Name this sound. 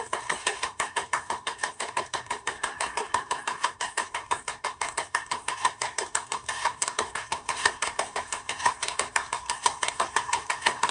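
tachograph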